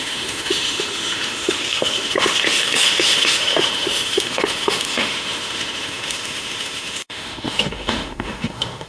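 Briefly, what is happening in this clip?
Camp cooking sounds: a steady hiss like food frying.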